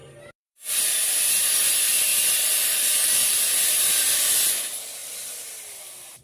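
Handheld angle grinder cutting through a thin steel bar: a loud, hissing grind for about four seconds, then quieter with a falling whine as the cut finishes and the disc runs down.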